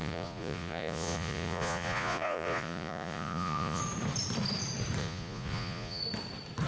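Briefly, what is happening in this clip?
Youth basketball game in a gym: the ball bouncing on the hardwood floor as it is dribbled, brief high sneaker squeaks, and voices shouting, all echoing in the large hall.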